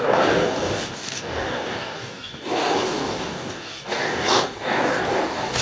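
A person breathing heavily, about five drawn-out breaths in a row.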